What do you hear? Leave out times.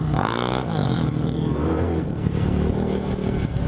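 Suzuki Bandit 1200's inline-four engine running along a rough dirt trail, with knocks and rattles from the bumpy ground.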